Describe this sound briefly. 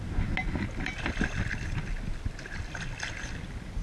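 Hands splashing and sloshing in lake water beside a drifting jet ski, with its engine not running.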